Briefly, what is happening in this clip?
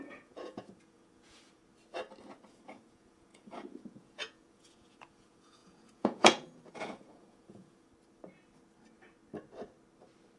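Aluminium desk phone stand being handled: scattered metallic clicks, taps and short scrapes.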